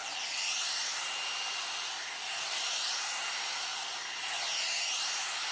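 Hot air dryer brush running on its high speed setting: a steady rush of blown air that swells and shifts in tone every couple of seconds.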